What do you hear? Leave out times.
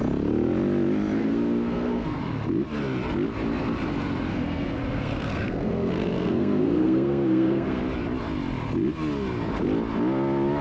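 2023 Yamaha YZ450F's 450cc single-cylinder four-stroke engine being ridden hard, its pitch rising and falling again and again as the throttle is opened and closed.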